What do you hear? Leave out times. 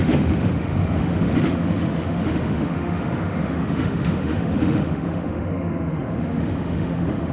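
A city bus heard from inside while it drives: a steady run of engine and road noise with scattered rattles and knocks from the cabin.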